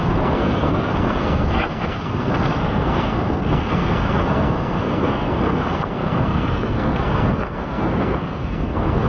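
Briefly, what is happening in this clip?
Wind buffeting the microphone in a loud, steady rush during a fast mountain-bike descent, mixed with the tyres rolling over rocky dirt and a few sharp knocks and rattles from the bike.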